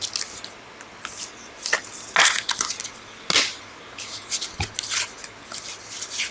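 Trading cards being handled by hand: soft rustling and sliding with scattered sharp clicks and taps, the loudest about two and three seconds in.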